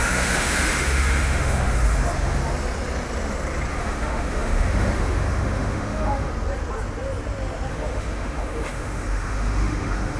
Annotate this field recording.
I recorded this with a not so good Edirol from University. Car sounds, people talking, airplanes passing by and other sounds. It was a Saturday afternoon.